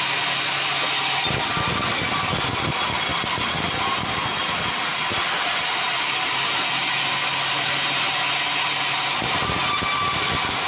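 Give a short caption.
Band sawmill running with a steady mechanical hum.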